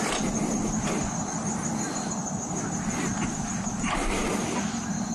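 Insects trilling steadily on one high note, over a low steady hum. A few short rustles break in, the loudest about three and a half seconds in.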